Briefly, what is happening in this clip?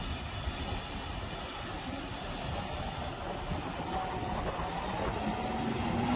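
Steady rumble of vehicle noise.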